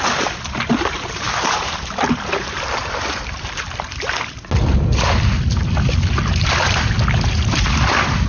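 A hoe chopping and scraping into mud under shallow water, with scattered splashes and sloshes. About four and a half seconds in, a low wind rumble on the microphone starts suddenly and continues under the splashing.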